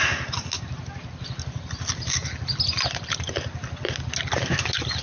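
A person biting into a raw green guava with one sharp crunch about half a second in, then chewing it with small crisp crunching sounds.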